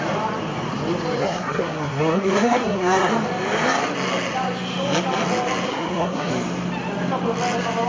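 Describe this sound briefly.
Several pre-1975 classic banger racing cars' engines running together, many overlapping engine notes rising and falling as the cars rev and ease off around the oval.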